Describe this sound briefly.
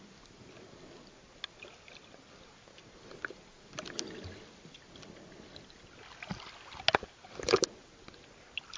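Water moving around a waterproof camera in shallow sea water. Muffled underwater clicks and crackles come first.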